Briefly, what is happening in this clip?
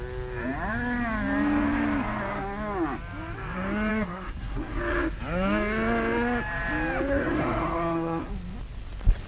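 A few dull thumps.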